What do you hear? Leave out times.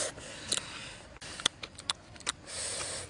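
A person eating roasted chicken by hand: sharp mouth clicks and smacks.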